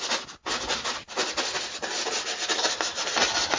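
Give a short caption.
A paintbrush scrubbing oil paint onto a stretched canvas in quick short strokes, faint and scratchy.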